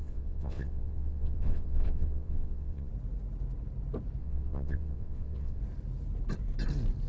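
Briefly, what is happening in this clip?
Inside a car moving slowly on a wet road: low engine and tyre rumble over the hiss of wet tarmac.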